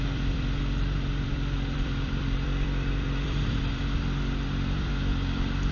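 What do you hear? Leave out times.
Yamaha FZ1's inline-four engine idling steadily while the bike waits at a red light.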